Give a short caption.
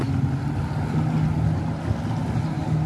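A motorboat engine running steadily: a low hum whose pitch wanders slightly.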